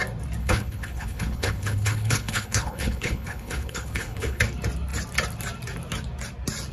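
Overripe plantains being mashed by hand in a stainless steel bowl: quick, irregular clicks and taps against the metal, several a second, with soft squelching of the pulp.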